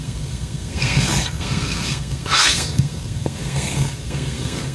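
Pencil drawing on paper: a few soft scratchy strokes about a second apart, the loudest about halfway through.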